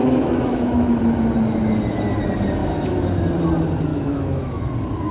Sound effects > Vehicles
The sound of a tram passing. Recorded in Tampere on iPhone 13 with the Voice Memos app. The purpose of recording was to gather data from vehicles passing by for a binary sound classifier.
field-recording, Tampere, tram